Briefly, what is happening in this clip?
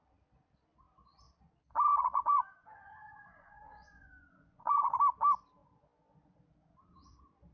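Zebra dove (perkutut) cooing.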